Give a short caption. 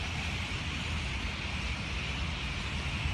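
A large flock circling overhead, its many calls blending into a dense, steady chatter, over a low rumble.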